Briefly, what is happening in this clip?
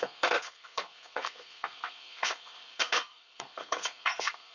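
Metal bench scraper knocking and scraping against a plastic dough tray and the countertop as it cuts dough.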